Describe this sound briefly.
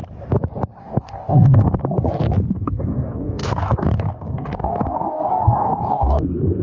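Water gurgling and sloshing close to the microphone, muffled, with irregular knocks and bumps.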